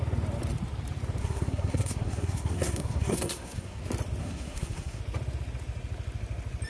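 Motorcycle engine running as the bike rides slowly over rough grassy ground, with scattered knocks and rattles. It eases off about halfway through and stops near the end.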